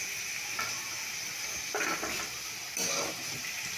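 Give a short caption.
Potato sticks and bhim korai beans sizzling steadily in hot mustard oil in a wok as they are scooped out with a metal spatula. The spatula scrapes and clinks against the pan.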